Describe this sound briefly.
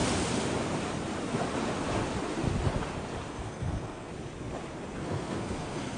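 Sea washing against the shore's concrete tetrapods, mixed with wind buffeting the microphone.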